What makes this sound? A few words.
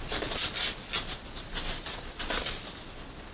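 rustling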